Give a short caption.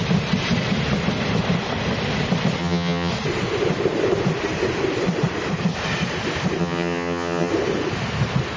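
Electric locomotive E404 hauling Chu-Kuang express coaches past at close range: a steady loud rumble with clattering wheels on the rails.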